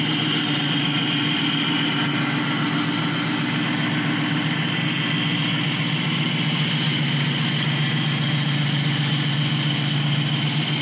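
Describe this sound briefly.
Ford Coyote 5.0 DOHC V8 swapped into a 1968 Mustang Fastback, idling steadily on its first start-up run.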